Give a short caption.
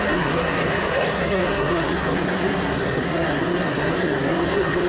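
Diesel engine of a Mercedes-Benz HLF 20 fire engine idling steadily.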